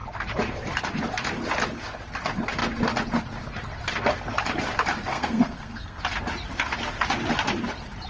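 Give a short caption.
Dogs splashing and sloshing water in galvanized metal tubs.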